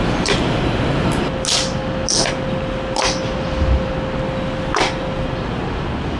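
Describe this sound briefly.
A hanging strand curtain with metal-capped ends clicking and tapping as it is pushed through: about seven sharp, irregularly spaced clicks over a faint hiss.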